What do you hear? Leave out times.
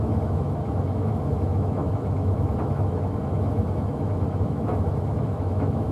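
Hoover Visiontech Infinity VTV581NC tumble dryer running a drying programme: a steady hum of motor and fan as the drum turns a bathmat load, with a few light clicks here and there.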